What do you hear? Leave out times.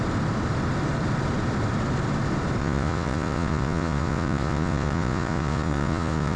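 John Deere 9430T tractor's 13.5-litre PowerTech diesel running at idle, with the rebuilt fan drive and belts turning.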